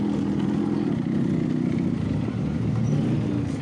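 1992 Yamaha RX100's single-cylinder two-stroke engine running steadily at low revs, its pitch wavering slightly as the motorcycle rolls slowly up to a fuel pump.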